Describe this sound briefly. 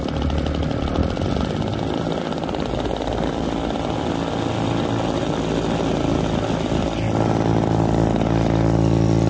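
Primed 1964 Partner K12 90cc two-stroke cut-off saw being pull-started: a few short bursts on the first pulls.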